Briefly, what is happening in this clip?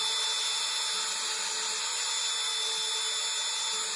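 Bosch Colt router spindle on a Taig CNC mill running at high speed with a steady high-pitched whine, as a quarter-inch two-flute carbide end mill cuts a bait mold under flood coolant.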